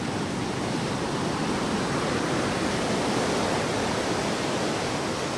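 Heavy surf: waves breaking and foaming whitewater rushing up a beach in a steady rush of noise, swelling a little about halfway through and easing near the end.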